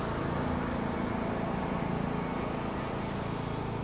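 Steady low mechanical hum in the background, even in level with no sudden sounds.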